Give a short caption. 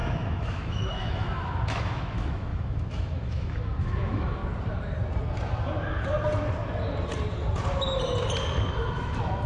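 Badminton rackets hitting shuttlecocks, many sharp irregular hits through the stretch, with short squeaks of court shoes on the wooden floor and players' voices in the background of an echoing sports hall.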